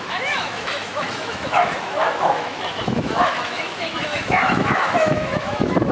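A dog yipping and barking repeatedly over people's voices, with short high calls that rise and fall in the first second.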